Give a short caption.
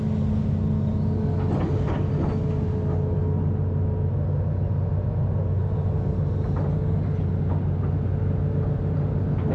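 Amphibious excavator's diesel engine running steadily under load, with a whine that shifts slightly in pitch as the hydraulics work and a few sharp clanks from the arm and bucket.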